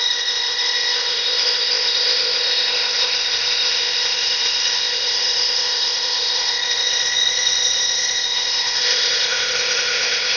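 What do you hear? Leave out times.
Hobby CNC router's spindle and small end mill milling slots in aluminium plate: a steady whine with higher tones that come and go as the cutter moves through the metal.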